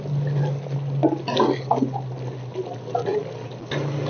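Chicken pieces frying in ghee in a clay karahi, sizzling and bubbling as a wooden spatula stirs them, with irregular crackles and scrapes.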